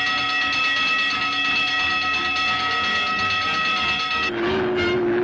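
A steady, shrill whistle-like tone sounding several pitches at once, held for about five seconds before cutting off. Orchestral score comes back in near the end.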